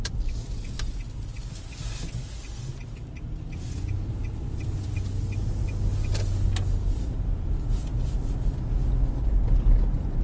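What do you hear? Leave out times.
Car driving along a road, heard from inside the cabin.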